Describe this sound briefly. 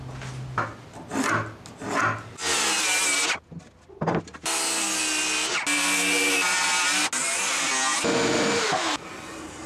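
Hand tools working a wooden board: a chisel paring out a V-notch.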